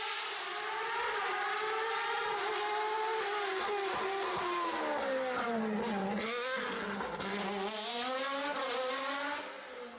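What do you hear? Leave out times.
Formula-style single-seater race car engine at full throttle.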